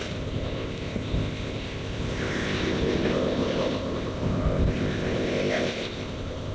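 Waves breaking and surf washing through the shallows, with wind buffeting the microphone; the wash swells about two and a half seconds in and eases off near the end.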